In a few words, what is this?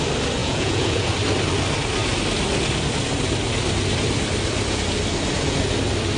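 diesel locomotive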